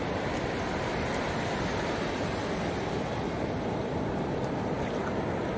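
Shallow sea surf washing up over the sand: a steady, even rush of water.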